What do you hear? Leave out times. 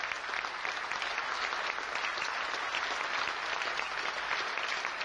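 Concert-hall audience applauding steadily, with sharp individual claps close to the microphone standing out.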